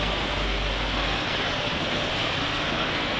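Continuous snack-frying line running: a steady, loud rushing machine noise, with a low hum underneath that drops away about one and a half seconds in.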